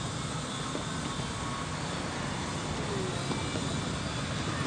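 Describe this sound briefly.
Street traffic.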